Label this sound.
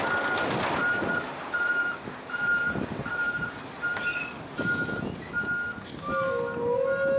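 reversing alarm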